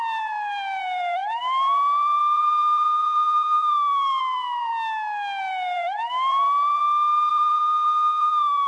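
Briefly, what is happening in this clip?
Police siren sounding a slow wail.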